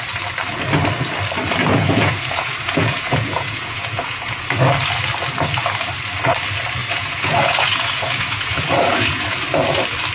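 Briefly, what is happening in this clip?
Beaten egg hitting hot oil in a non-stick wok and sizzling as it fries.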